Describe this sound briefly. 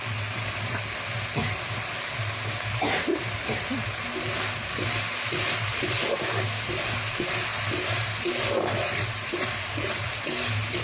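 Spice paste sizzling and frying in a kadai, with a metal spatula scraping and knocking against the pan as it is stirred. The stirring scrapes come irregularly over a steady hiss of frying.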